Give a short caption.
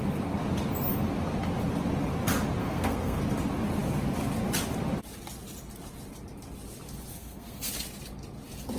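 Steady hum of a refrigerated dairy display case with scattered light clicks.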